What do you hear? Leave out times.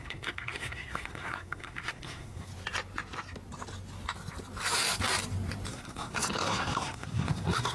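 Hard plastic toy fruit and vegetables handled on a table: scattered light plastic clicks and knocks, with several rasping rips as the Velcro-joined halves of a toy kiwi and pepper are pulled apart.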